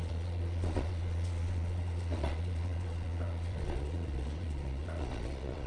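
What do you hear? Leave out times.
Diesel railcar running on jointed track, heard from inside its rear cab.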